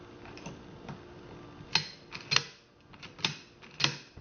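Lever action of a Winchester Model 1873 rifle being worked by hand with its buttstock off: a run of sharp metallic clacks in quick pairs, starting about two seconds in, as the freshly reassembled action cycles properly.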